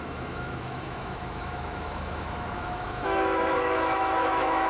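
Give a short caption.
Nathan K5HL five-chime air horn on a CSX GE ES44AC locomotive, blowing a series of long and short blasts as the coal train approaches.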